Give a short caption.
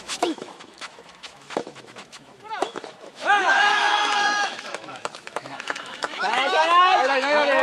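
Soft tennis rally.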